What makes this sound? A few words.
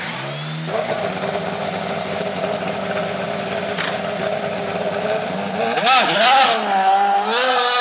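race car engine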